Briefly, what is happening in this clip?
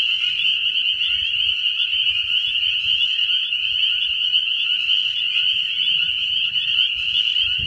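Dense, steady spring chorus of many frogs calling at once: a continuous high, shrill wall of overlapping calls.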